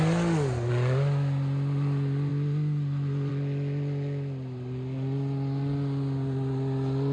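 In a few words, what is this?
UTV engine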